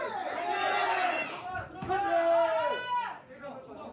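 Ringside spectators shouting encouragement at the fighters, several voices at once, then one long drawn-out shout that rises and falls about two seconds in and breaks off shortly after three seconds.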